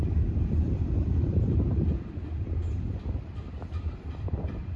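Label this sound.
freight train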